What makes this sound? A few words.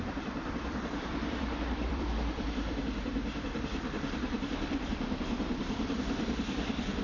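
train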